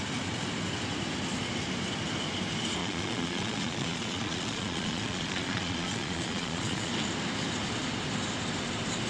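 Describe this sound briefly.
Freight train of flat container wagons rolling steadily past, with wheels running over the rails.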